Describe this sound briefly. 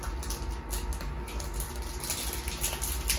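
Trading cards being handled and flipped, with irregular rustling, light clicks, and the crinkle of torn foil pack wrappers.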